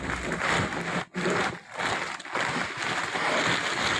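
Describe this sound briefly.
Plastic parcel packaging, a poly mailer bag and the wrapping inside it, being cut, torn and unwrapped by hand: irregular bursts of crinkling, rustling and tearing with short pauses.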